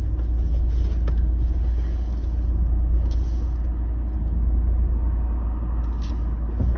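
Car running at low speed, heard from inside the cabin as a steady low rumble as it creeps forward, with a few faint clicks.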